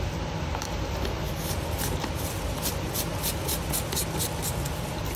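Home heating or air-conditioning system running as a steady low hum, with a run of light clicks and taps from about one and a half seconds in: a spatula in a small plastic cup of mica and a jar being handled.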